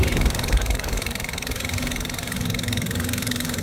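Boat engine running steadily, a low even drone beneath a brief spoken word at the start.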